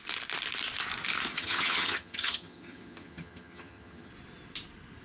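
Clear plastic wrapper crinkling as it is unwrapped by hand from a small vacuum tube, for about two and a half seconds, then a single light click near the end.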